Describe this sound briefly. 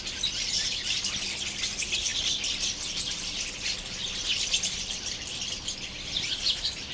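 A flock of small birds chirping densely and continuously from a tree, many calls overlapping in a high chatter.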